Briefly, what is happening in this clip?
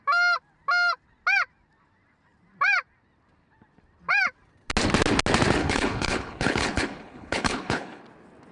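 Snow geese honking.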